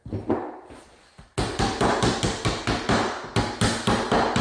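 Hammer tapping the lid down onto a metal gallon paint can to seal it: a few scattered knocks, then from about a second and a half in a fast, even run of sharp strikes, about five a second.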